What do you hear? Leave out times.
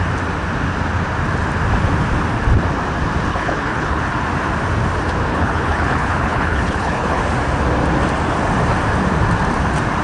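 Road traffic running steadily, with engines humming under the noise of tyres.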